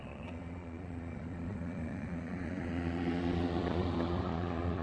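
Trinity Railway Express commuter train pulling out, its bilevel passenger coaches rolling past close by: a steady rumble of wheels on rail that grows louder about two seconds in as the train picks up speed.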